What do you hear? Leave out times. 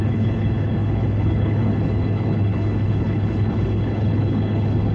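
Helicopter noise throughout.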